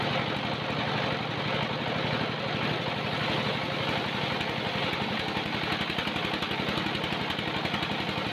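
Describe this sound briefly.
Sawmill machinery running steadily: a continuous mechanical drone with no pauses or breaks.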